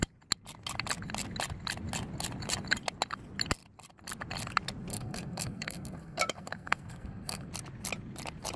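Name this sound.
ratchet wrench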